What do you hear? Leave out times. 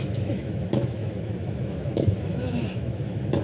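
Tennis rally on a grass court.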